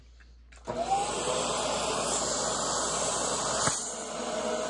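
A vacuum cleaner switches on about a second in with a brief rising whine, then runs loud and steady. Its suction drives a LEGO vacuum engine that turns a Power Functions motor through 3:1 gearing. There is one sharp knock near the four-second mark.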